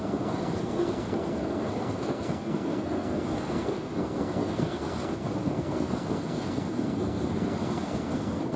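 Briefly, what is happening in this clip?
Freight cars of a long mixed freight train rolling past: steady rumble and clatter of steel wheels on the rails.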